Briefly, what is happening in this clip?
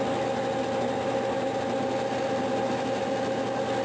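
Clausing metal lathe running at medium speed, a steady machine hum with a constant whine, while its tool takes a slow, fine-feed cut across the copper commutator of a tractor generator armature.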